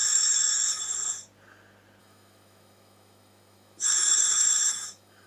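Scuba regulator on a Dräger full-face mask hissing twice as air is drawn through it on inhalation, each breath about a second and a half long, about four seconds apart. Each is followed by a shorter, softer sound of the breath out.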